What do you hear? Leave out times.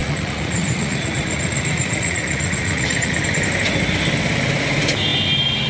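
Steady low vehicle engine and traffic noise.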